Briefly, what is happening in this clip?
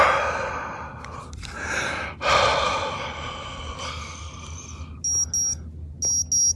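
Breaths blown into a handheld breathalyzer: a few sharp breaths.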